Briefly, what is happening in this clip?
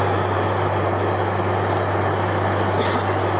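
Truck-mounted borewell drilling rig running while drilling: a constant low engine drone with a dense rushing mechanical noise over it, steady and unchanging in level.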